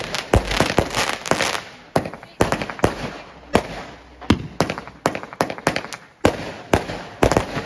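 Aerial fireworks bursting overhead: a rapid, uneven string of sharp bangs, about two or three a second, with crackling from the bursting stars between them.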